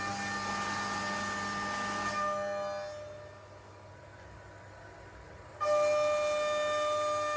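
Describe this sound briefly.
CNC vertical mill cutting a part under flood coolant in two passes. Each pass is a loud, steady, high whine from the milling cutter over a hiss.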